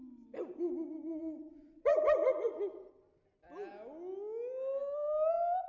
Laâssilat, Maroc - Enfants jouant à faire des bruits danimaux dans une citerne
Ce son a été enregistré à Laâssilat dans une vieille citerne de ciment. Nous avons fait des percussions avec Ahmed, Mohamed, Hamouda, Aimane, Yahya, Abdeslam, Amine, Amine et Omar et des sons de loup, des sons d'âne, des sons de chevaux et des sons de chiens.
Son enregistré par Amine, Chahine et Omar.
Hada sawt kan fi Laâssilat ou kouna 3la bouta ou tebelna ou drebna. Kano Ahmed, Mohamed, Hamouda, Aimane, Yahya, Abdeslam, Amine, Amine wa Omar. Wa derna sawt diab, sawt hamir, sawt hissan, wa sawt kilab.
cercle de Bouskoura, Province Nouaceur إقليم النواصر, Casablanca-Settat ⵜⵉⴳⵎⵉ ⵜⵓⵎⵍⵉⵍⵜ-ⵙⵟⵟⴰⵜ الدار البيضاء-سطات